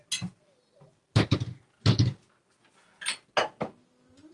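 A series of short knocks and thumps, seven or so, with two louder, heavier thumps about a second and two seconds in and quiet gaps between them.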